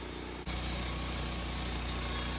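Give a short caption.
Wood-Mizer LT15 portable band sawmill running, its blade cutting through Douglas fir: a loud, steady mechanical noise in several abrupt stretches.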